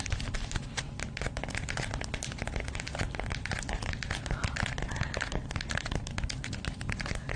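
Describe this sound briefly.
Crinkly round packaging squeezed and rubbed by fingers close to a microphone, making a dense, steady run of crackles and crinkles.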